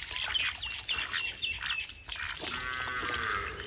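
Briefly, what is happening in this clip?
Ducks quacking faintly a few times.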